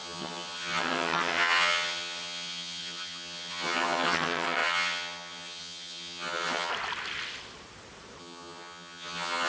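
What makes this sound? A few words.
ocean waves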